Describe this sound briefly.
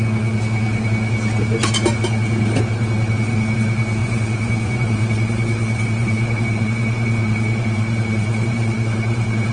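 Steady machine hum, low and even, with a thin high whine over it.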